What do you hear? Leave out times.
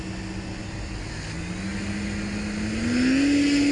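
Motor and propeller of a radio-controlled ASW 28 model glider spooling up just before a hand launch.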